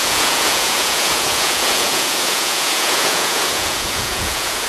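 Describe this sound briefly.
Tall waterfall pouring into its plunge pool: a loud, steady rush of falling water. Wind gusts buffet the microphone now and then underneath.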